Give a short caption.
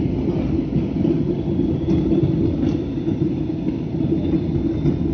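Airliner cabin noise heard from a window seat during the descent: a steady low rumble of the jet engines and airflow, unchanging throughout.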